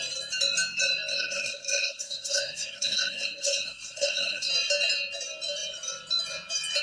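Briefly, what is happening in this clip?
Many cowbells worn by a herd of walking cattle, clanging and jangling together without a break, their ringing tones overlapping.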